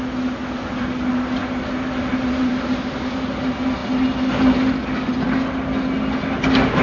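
Diesel shunter's engine running with a steady hum as the locomotive draws its coaches slowly forward. Near the end, a few sharp clicks come from the wheels crossing rail joints and pointwork.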